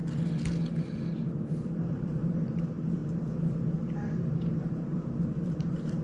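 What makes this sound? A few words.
drone parts handling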